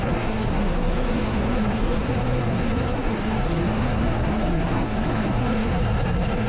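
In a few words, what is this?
bus engine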